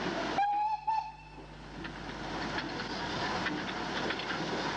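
Steam locomotive whistle sounding briefly, a little over half a second in, followed by the steady noise of the locomotive moving along the track.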